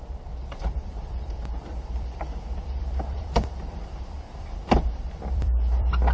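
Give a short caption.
Scattered sharp clicks and knocks as hands work on a stripped car dashboard, handling its panels and fittings.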